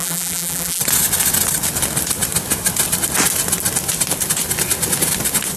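Ground firework burning with a dense crackle of rapid sharp pops, thinning out over the last couple of seconds as it burns down.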